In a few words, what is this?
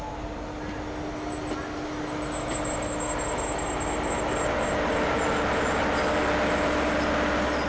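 diesel train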